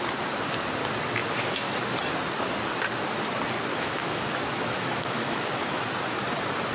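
Steady rushing of a mountain stream, with a few sharp clicks about one and a half and two and a half seconds in.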